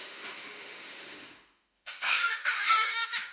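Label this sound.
RC car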